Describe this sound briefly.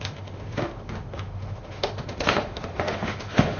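Handling and unpacking a cardboard retail box with a plastic insert tray: irregular clicks, taps and rustles of cardboard and plastic.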